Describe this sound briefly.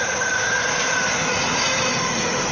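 Freight train hauled by a DB class 152 electric locomotive passing.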